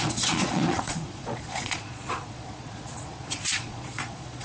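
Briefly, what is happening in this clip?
Paper stickers slid one by one off a stack held in the hands: soft, irregular flicks and rustles of paper.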